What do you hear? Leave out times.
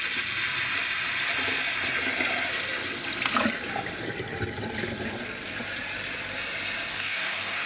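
Steady rush of cold water pouring over an opened, powered-on hard disk drive.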